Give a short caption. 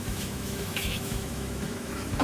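Metal ladle scraping and clanking against a wok as beef ho fun noodles are stir-fried and tossed, with a few sharp clinks and a light sizzle over a steady low hum.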